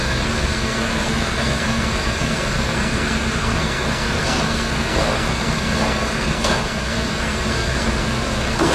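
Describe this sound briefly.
Commercial rack-conveyor dishwasher and dish-room machinery running with a steady hum and rush, broken by three short clatters.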